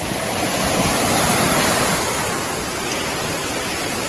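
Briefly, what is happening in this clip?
Small surf breaking and washing up on a sandy beach.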